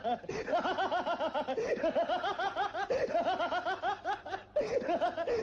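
A person laughing hard: a long run of quick, high-pitched 'ha-ha' pulses, broken by short pauses about half a second in and again near the end.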